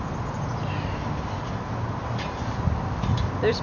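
Steady low outdoor background rumble with a faint high bird chirp in the first second. A few soft knocks come in the second half as a long-handled garden shovel is lifted off the dug soil.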